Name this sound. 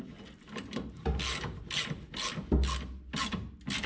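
ratchet wrench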